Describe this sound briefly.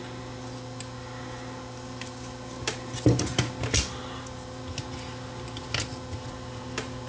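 Scattered sharp clicks and taps of a small plastic Walkman case and AA battery being handled, pressed and fitted, over a faint steady hum. The battery and case are being worked to make contact, which is suspected to be poor.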